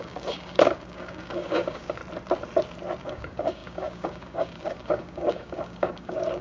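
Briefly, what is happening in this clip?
A small wooden spoon stirring and scraping a thick tomato and sardine sauce in a miniature aluminium pan.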